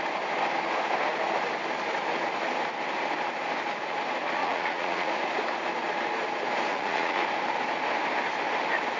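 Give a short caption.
Diesel railcar on the Kashima Rinkai Railway's Oarai-Kashima Line running steadily at speed, heard from inside the passenger cabin: a constant rumble of engine and wheels on rail.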